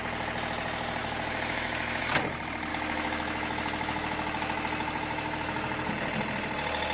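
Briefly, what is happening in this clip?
John Deere 3038E compact tractor's three-cylinder diesel engine running steadily just after starting.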